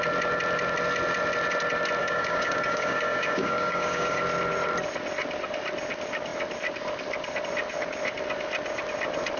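Prusa XL 3D printer working through its tool offset calibration: a steady motor whine that stops about five seconds in, over a fast, regular light ticking that carries on throughout.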